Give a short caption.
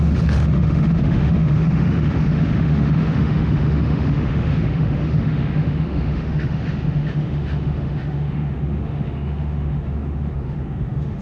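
V/Line VLocity diesel railcar set passing by under power.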